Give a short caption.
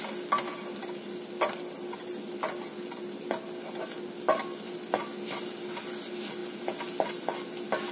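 Scrambled eggs sizzling in a cast-iron skillet while a wooden spoon stirs and scrapes them, with frequent light knocks of the spoon against the pan. A steady hum runs underneath.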